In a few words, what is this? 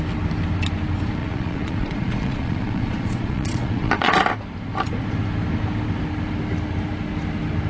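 alarm padlock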